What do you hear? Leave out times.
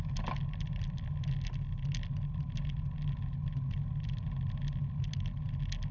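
Wind rushing over a moving bicycle-mounted microphone, a loud steady low rumble, with frequent small clicks and rattles from the bike and road.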